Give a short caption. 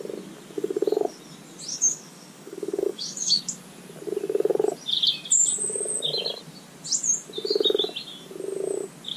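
Common frogs (Rana temporaria) calling in chorus with their spring spawning call.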